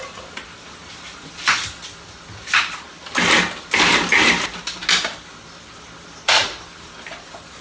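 Small food processor pulsed in several short bursts, chopping onion and bell pepper, with a sharp plastic clack later on as the processor is handled.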